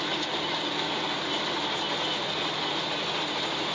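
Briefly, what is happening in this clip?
John Deere 4020 tractor engine running steadily under load, driving a 1408 rotary cutter (brush hog) whose spinning blades and driveline chop dry grass, a dense even mechanical noise with no break.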